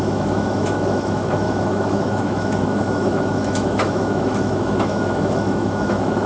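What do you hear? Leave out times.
Hoover VHV68C tumble dryer running: a steady low hum with a thin, constant high tone over it and faint scattered clicks.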